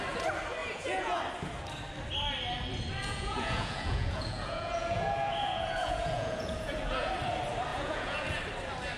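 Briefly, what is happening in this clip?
Indoor volleyball rally: the ball knocked and bouncing on the hardwood court, mixed with players calling out, all echoing in a large hall. Several short high squeaks come and go through it.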